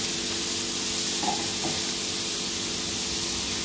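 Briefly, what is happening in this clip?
Beef steak searing in a frying pan, sizzling steadily, with a steady low hum underneath.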